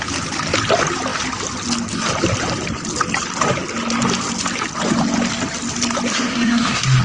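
Sea water splashing and trickling against the hull and bamboo outrigger of a moving outrigger boat: a steady rush of many small splashes.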